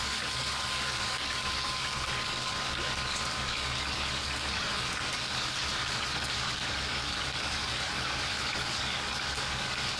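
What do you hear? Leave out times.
Chicken deep-frying in a wok of hot oil: a steady sizzle over the rush of a gas wok burner.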